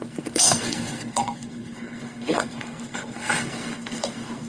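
Nylon pack strap and plastic buckle being handled as a rifle is strapped down on top of a backpack: a few scattered rustles and light clicks, the loudest about half a second in.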